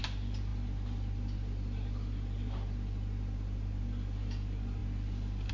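A handful of scattered sharp clicks from a computer keyboard and mouse, the loudest just after the start, over a steady low hum.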